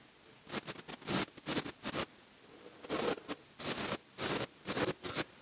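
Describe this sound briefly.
Straight razor scraping stubble off the chin through shaving-soap lather.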